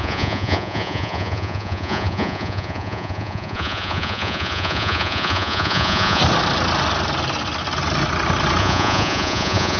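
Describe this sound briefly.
Sonalika DI-750 tractor's diesel engine running as it hauls a trailer loaded with sand.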